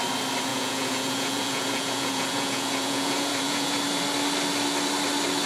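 Single-serve countertop blender running steadily at full speed, its blades puréeing herbs in oil and vinegar into a liquid sauce. The motor shuts off near the end and spins down.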